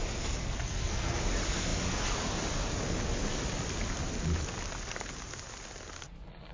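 A big heap of matches burning all at once in a fireball: a loud, dense rush of fire noise with one low thump about four and a half seconds in, fading near the end.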